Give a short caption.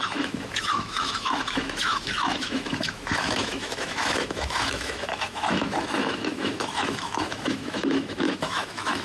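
Ice being bitten and crunched between the teeth, a dense run of sharp cracks and crunches as it is chewed.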